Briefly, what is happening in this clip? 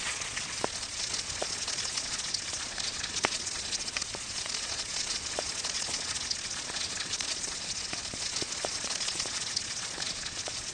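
Eel pieces sizzling in hot oil in a cast-iron skillet: a steady hiss with scattered small pops and crackles.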